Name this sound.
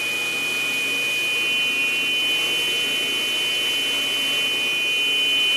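table saw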